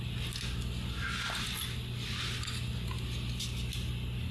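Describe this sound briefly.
Small irregular clicks and light scrapes of hands handling a transistor radio's circuit board and speaker assembly.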